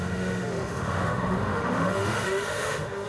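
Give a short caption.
Turbocharged Chevy Silverado pickup drifting: its engine revs up and down in pitch again and again under wheelspin, over a hiss of spinning, squealing tyres.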